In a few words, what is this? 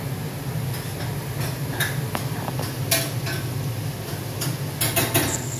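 dishes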